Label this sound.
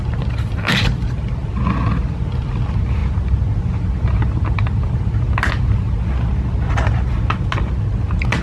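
paper wrapping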